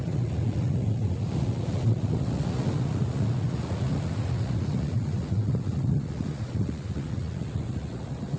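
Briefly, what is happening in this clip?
Surf breaking steadily on a sandy beach, with wind buffeting the microphone as a low rumble throughout.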